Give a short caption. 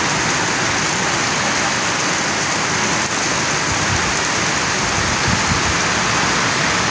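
Heavy rain falling steadily on dense tree foliage: an even, unbroken hiss.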